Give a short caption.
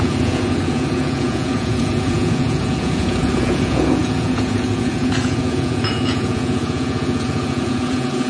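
Fish, eggs and minced meat sizzling on a large flat griddle, with a metal spatula scraping and tapping as the food is turned.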